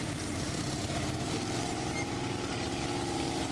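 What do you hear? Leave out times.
Mud-bogging pickup truck's engine revving hard under load as it churns through a mud pit, its pitch rising and falling.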